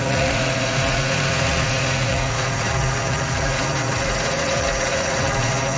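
3018 desktop CNC router running: the spindle motor hums steadily while the stepper motors whir as the gantry moves the spindle over the work.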